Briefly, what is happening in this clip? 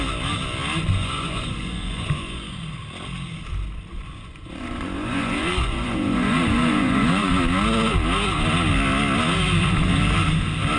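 Yamaha YFZ450R racing quad's single-cylinder engine heard from onboard, revving up and down in pitch as the throttle is worked.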